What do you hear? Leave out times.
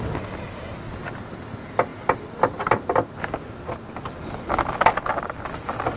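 Scattered light clicks and rattles of a screwdriver backing a screw out of a plastic door-panel hand grip.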